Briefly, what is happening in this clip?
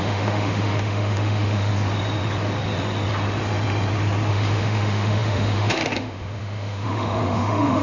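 A steady low electrical hum with a hiss of background noise, like a motor or appliance running.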